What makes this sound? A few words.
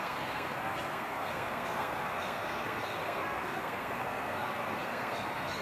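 bird chirps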